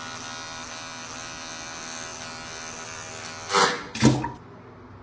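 Electric shaver buzzing steadily against the face, then cutting out near the end. Two short, loud cries about a second apart break in as it stops.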